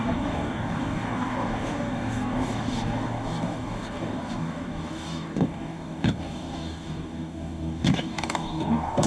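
Steady, muffled hum of outside traffic and station noise heard through the glass from inside a car cabin, with a squeegee working over the windows. In the second half come a few sharp knocks.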